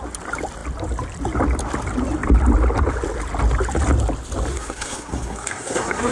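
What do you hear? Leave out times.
Sea water slapping and splashing against the hull of a plastic sit-on-top kayak in choppy water, with wind rumbling on the microphone.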